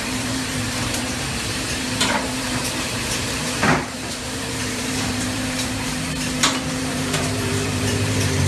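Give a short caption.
Longline fishing boat's deck machinery running with a steady hum and rushing noise, broken by occasional sharp metallic knocks and clanks from the line-hauling gear as the line and catch come aboard.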